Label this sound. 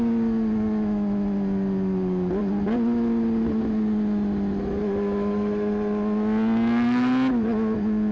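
motorcycle engine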